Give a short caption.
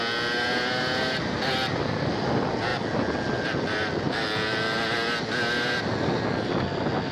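Motorcycle engine running while riding, its pitch rising and falling again and again as it speeds up and slows down. Wind buffets the microphone in several stretches.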